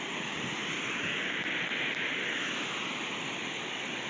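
Large plaza fountain, its jets of water falling back into the basin in a steady rush of splashing. Three short clicks come a little past the middle, about a third of a second apart.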